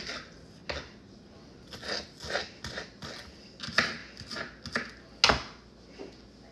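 Food-prep handling at a kitchen counter: a string of irregular light clicks, taps and crunches, with one sharper knock about five seconds in.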